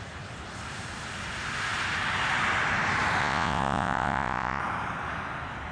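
A vehicle passing close by: a noisy rush that swells to a peak about two and a half seconds in, then drops in pitch and fades, over a steady low rumble.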